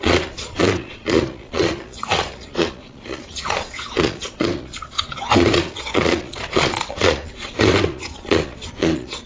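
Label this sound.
ice chewing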